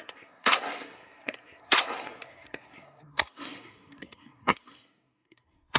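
Suppressed 5.56 short-barrelled rifle firing through a Huxwrx Flow 556K suppressor: five single shots about a second and a quarter apart, each a sharp crack followed by a short fading echo.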